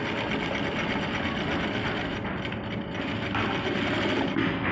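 Electric sewing machine stitching cloth, running steadily for a couple of seconds and then in short spurts. Two sharp knocks come in the second half, the second one louder.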